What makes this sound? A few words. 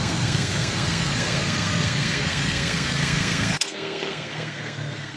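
traffic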